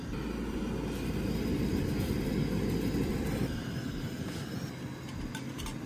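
Portable gas stove's burner lit under a pressure cooker, the flame giving a steady low rushing rumble that swells a little in the middle and eases slightly near the end.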